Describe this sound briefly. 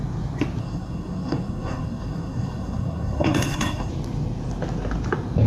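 A metal fork tapping and scraping against food and a paperboard takeaway box, in light scattered clicks.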